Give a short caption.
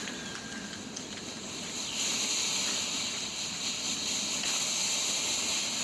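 Pull-string colour smoke grenade hissing steadily as it pours out blue smoke.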